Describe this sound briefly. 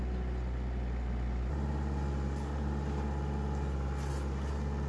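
Kioti compact tractor's diesel engine running while it drives with a front-loader bucket full of logs.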